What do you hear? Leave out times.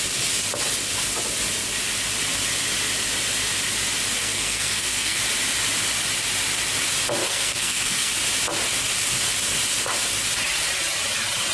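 Butter sizzling in a nonstick frying pan.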